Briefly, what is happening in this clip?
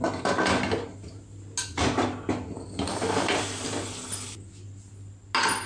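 A metal pressure cooker lid being fitted onto the pot and locked, with clattering and scraping of metal against metal.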